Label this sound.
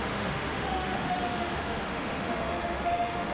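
traffic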